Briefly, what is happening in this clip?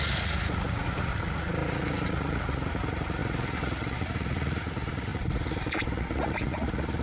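Motocross bike engine running hard, rising and falling in pitch as the rider throttles on and off and shifts through the gears.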